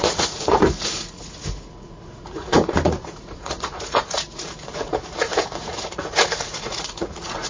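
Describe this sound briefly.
Foil wrappers of 2022 Panini Limited football trading-card packs crinkling and rustling as the box is opened, the packs are handled and one is torn open.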